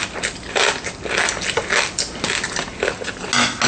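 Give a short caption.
Close-up crunching of crispy roast pork skin being chewed, in short irregular crunches, with light clinks of chopsticks and plates.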